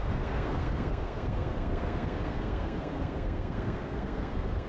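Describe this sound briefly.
Surf breaking and washing up on a sandy beach in a steady, swelling wash, with wind buffeting the microphone in a low rumble.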